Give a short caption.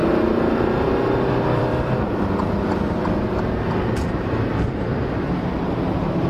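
Alfa Romeo Giulia's 2.2 JTDm four-cylinder turbodiesel accelerating.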